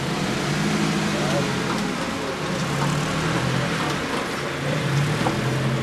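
Street ambience: steady traffic noise with a low engine hum that swells and fades, and indistinct voices in the background.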